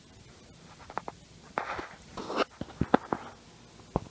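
Handling noise from fingers working on an opened iPhone: scattered small clicks and taps with a couple of brief rustles, several sharp clicks close together about three seconds in.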